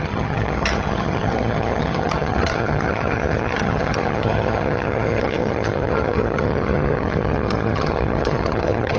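Toy electric train running past on its track: a steady motor hum and wheel rumble, with scattered sharp clicks as the wheels pass over the rail joints.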